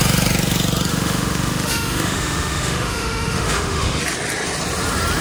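A motor vehicle's engine running close by. It is loudest at the start and fades away over the next few seconds.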